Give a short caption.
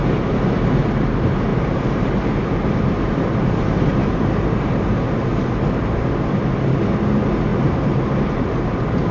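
A car driving at highway speed.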